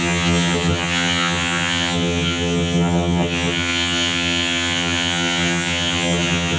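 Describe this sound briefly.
Motorcycle engine running on the move, with wind and wet-road noise over it.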